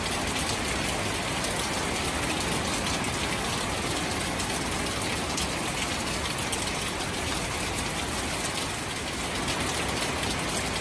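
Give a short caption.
Steady rain falling on shallow standing water and marsh grass: an even patter of countless drops hitting the water surface.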